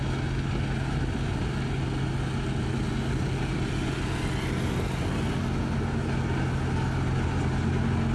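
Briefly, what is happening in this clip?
Diesel engines of two single-drum road rollers, a HAMM 3410 and a Sakai, running steadily while compacting a gravel road base: a loud, even low hum, with a higher tone that comes and goes.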